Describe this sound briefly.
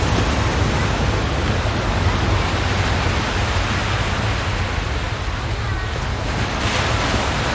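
Beach ambience.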